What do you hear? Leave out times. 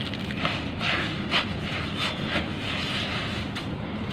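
Damp charcoal lumps crushed and crumbled between fingers, with a continuous crunchy crackle of many small clicks as the pieces break and drop into a bowl of water.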